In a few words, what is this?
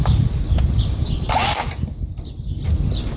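drill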